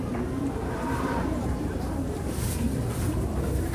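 Busy street-market ambience: indistinct voices of shoppers and vendors over a steady low rumble that grows a little stronger in the second half.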